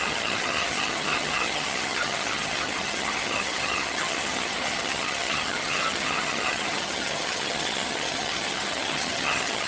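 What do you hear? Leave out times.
Steady rain pouring onto a shallow garden pond and wet stone, mixed with the splash of runoff streaming down from a wall and a small cascade over rocks. Short high chirps come in quick runs now and then.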